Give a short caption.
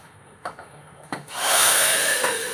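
Metal clinks of a spoon against a kadai while a garlic and curry-leaf tempering fries in hot oil.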